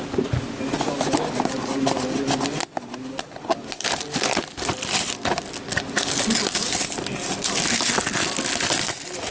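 Packaging on a 2011-12 Panini Titanium hockey card box crinkling and tearing as it is opened by hand, with sharp crackles throughout and a denser run of crinkling in the second half.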